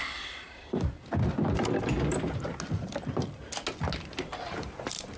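A loud shrill screech fading away at the start, then a run of metallic clicks and clacks as a gun taken from a gun cabinet is handled and loaded.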